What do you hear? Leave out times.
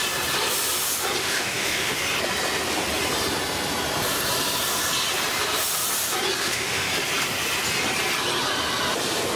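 Stainless steel tube-processing machinery running.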